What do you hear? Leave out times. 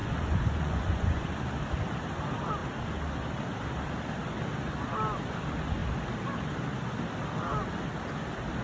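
Canada geese honking: a few scattered single calls.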